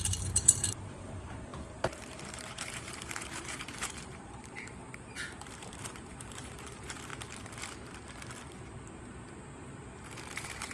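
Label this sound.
café ambience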